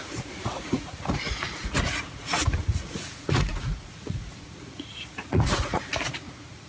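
A person moving through an attic: irregular light knocks and thumps on the wooden framing with rustling in between, the loudest thump about five seconds in. A faint steady low hum runs underneath.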